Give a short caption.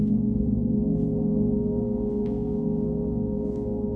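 Large hammered gong played with a soft felt mallet.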